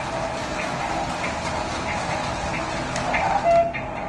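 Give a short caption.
Toy remote-control car running across a tiled floor: its small electric motor whirring steadily, with wheel noise on the tiles.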